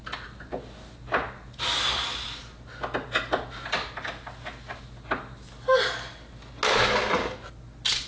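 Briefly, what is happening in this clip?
Irregular wooden knocks and clunks, over a dozen, some loud and some faint, from tools and hardware being handled inside a plywood kitchen base cabinet.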